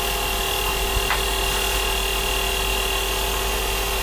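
Steady electrical hum of several held tones from an Osborne OCC1 computer that has just been switched on and is booting from floppy disk, with one faint click a little over a second in.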